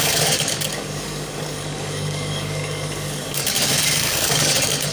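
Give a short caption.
Industrial sewing machine stitching crinoline onto fabric and lining in two runs.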